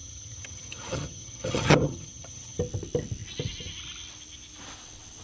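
Small wooden pop door of a chicken coop being pushed shut by hand: a few knocks and scrapes, the loudest about one and a half seconds in and more about two and a half seconds in. Crickets and other insects trill steadily underneath.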